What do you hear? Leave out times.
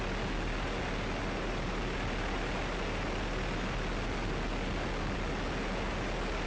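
Helicopter in flight heard from aboard: a steady, even rushing noise of engine, rotor and wind with a constant low hum underneath.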